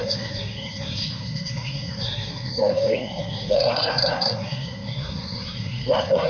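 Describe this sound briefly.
Birds chirping.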